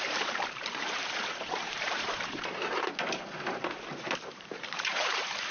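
Steady rushing noise of wind and water, broken by a few sharp knocks.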